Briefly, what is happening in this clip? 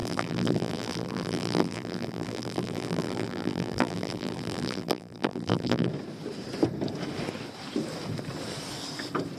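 Wet, weed-covered lobster-pot rope being hauled hand over hand into a dinghy: continuous rough rubbing and rustling with many small knocks, and wind on the microphone.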